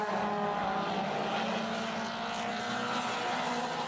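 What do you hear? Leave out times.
Several four-cylinder Mini Stock race cars running flat out on a paved oval. Their engine notes rise and fall as the cars come off and into the turns.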